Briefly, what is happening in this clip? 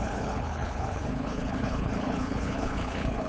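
ATV engine running as the quad is ridden along, with a rush of wind and trail noise.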